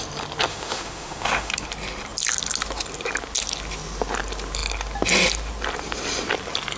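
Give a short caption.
Close-miked mouth sounds of a person eating instant black bean noodles (jjajang): slurping strands and chewing, with many short clicks throughout.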